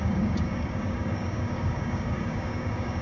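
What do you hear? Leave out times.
Bombardier Challenger 350's Honeywell HTF7350 turbofans at taxi power, heard from inside the cabin: a steady low rumble with a faint high whine.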